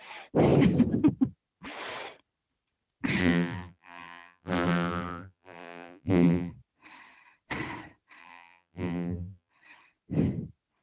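A woman breathing hard while holding a plank, with a short laugh at the start, then quick, forceful breaths about once a second.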